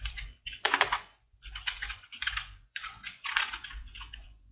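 Typing on a computer keyboard: irregular little runs of keystrokes with short pauses between them.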